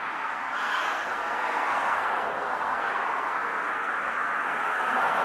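Passing car on the road beside the sidewalk: tyre noise on the pavement swelling steadily louder as it approaches.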